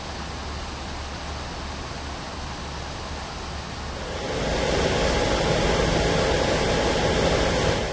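Cooling fans of a Mechrevo Aurora Pro gaming laptop running flat out under a stress load, a steady rush of air noise. About halfway through, a Lao Ma third-generation pressure-type laptop cooler is heard at 100% fan speed, forcing air into the laptop from below. The noise then becomes much louder, with a faint steady whine in it; the cooler at full speed is very loud, about 65 dB overall.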